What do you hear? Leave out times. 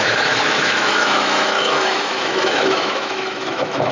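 Power saw cutting through a Mercedes Sprinter van's sheet-metal door to open a window hole.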